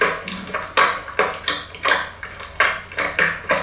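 Thick purple slime being pressed and poked with fingers in a glass bowl, giving a quick run of sharp clicking pops, about four a second.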